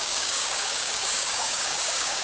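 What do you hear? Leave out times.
Steady rush of water falling down a rock face from a waterfall.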